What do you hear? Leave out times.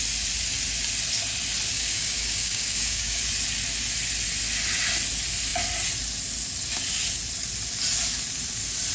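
Pork ribs and diced bacon sizzling steadily in a nonstick frying pan as they sear.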